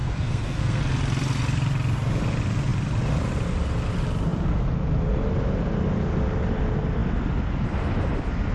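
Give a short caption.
Vespa scooter on the move: a steady engine drone under heavy road and wind rumble, with surrounding traffic.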